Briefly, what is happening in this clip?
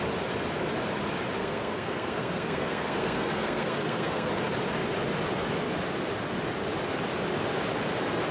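Sea waves washing against the shore.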